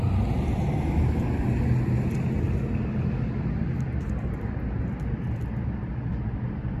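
Road traffic: a car drives past near the start and fades away, over a steady low rumble of traffic.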